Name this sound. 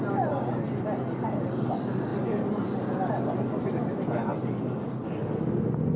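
ferry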